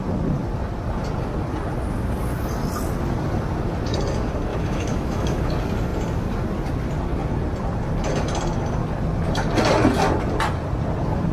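Steady road and engine rumble of a moving car, with a few faint clicks and a brief louder rattle about ten seconds in.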